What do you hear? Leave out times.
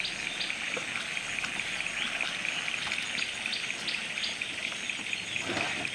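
Outdoor ambience.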